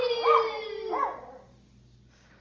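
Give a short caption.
A puppy howling.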